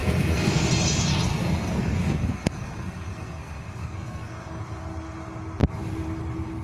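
Old passenger coaches of a passing train rumbling over the rails, the noise dropping off about two seconds in as the last coach goes by and the train moves away. A single sharp click near the end.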